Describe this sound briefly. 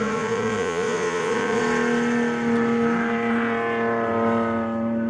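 Ford Falcon burnout car's engine held at steady high revs while its rear tyres spin and squeal.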